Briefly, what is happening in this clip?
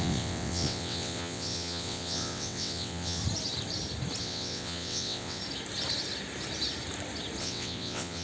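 Outdoor street ambience.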